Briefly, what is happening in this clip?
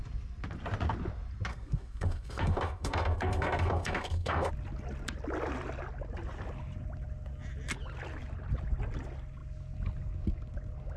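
Sounds on a small fishing boat at sea: steady wind and water noise.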